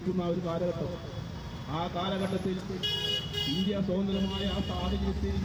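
A vehicle horn sounds once for about a second, about two and a half seconds in, over a man's amplified speech; a low traffic rumble follows near the end.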